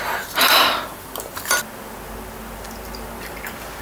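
Chopsticks clicking against a bowl: a sharp click just after the start and another a little over a second and a half later, with a short, louder rush of noise just under half a second in.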